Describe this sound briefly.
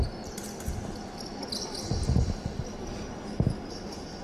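Fencing shoes squeaking on a metal piste as épée fencers step, advance and retreat: many short high squeaks that rise and fall, with a few dull thumps of feet landing.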